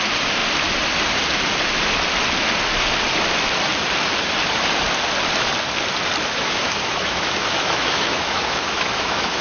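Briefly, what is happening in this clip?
Mountain creek water rushing and splashing down over smooth slickrock in shallow cascades, a steady unbroken sound of flowing water.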